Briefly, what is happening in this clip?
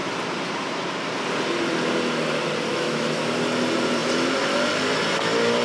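A motorbike engine passing by.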